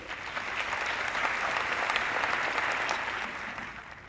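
Theatre audience applauding, building up after the first moment and fading away toward the end.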